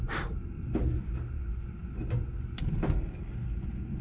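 Built-in KitchenAid gas grill being lit: a few sharp clicks and short hissing bursts from the knob and burner over a low steady rumble, as the burner catches with a blue flame.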